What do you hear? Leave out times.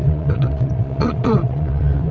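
Steady low rumble of a car's engine and tyres, heard from inside the cabin while driving.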